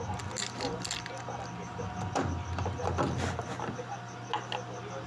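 The plastic drain-pump filter cap of an LG washing machine being unscrewed and pulled out by hand: scattered light plastic clicks and knocks over a faint low hum. It is opened to check a drain pump that is not emptying the drum.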